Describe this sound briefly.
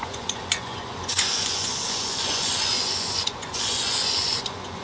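Aerosol spray paint can hissing in three bursts.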